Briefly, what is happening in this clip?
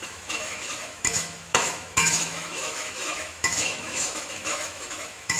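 Metal ladle scraping and clanking against a light metal wok as garlic and chilli are stir-fried in hot oil, with a steady sizzle underneath.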